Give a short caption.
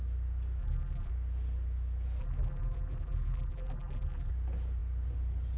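An engine running steadily at a constant speed, a low drone, with scattered light clicks and knocks over it.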